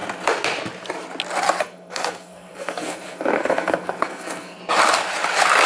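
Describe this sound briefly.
Cardboard shipping box being opened by hand: flaps scraped and pulled apart.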